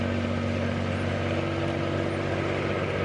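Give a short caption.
Diesel engines of a mussel-farm work boat running steadily under way, a constant hum holding several tones at once.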